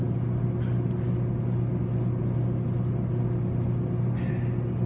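A steady low machine hum with a few higher overtones, over faint wet squelches of salted cucumber slices being squeezed by hand above a stainless steel bowl.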